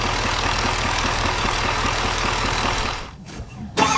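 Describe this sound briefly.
Duramax 6.6-litre turbo-diesel V8 of a 2021 Chevrolet Silverado 2500HD starting up and settling into a steady idle.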